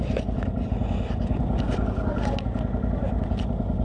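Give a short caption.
ATV engine running while riding a dirt trail, its pitch rising and falling with the throttle.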